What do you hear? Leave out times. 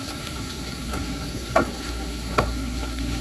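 Small tortillas frying in shallow oil in a pan, the oil sizzling steadily with scattered little pops and crackles; they are fried golden, ready to come out as tostadas.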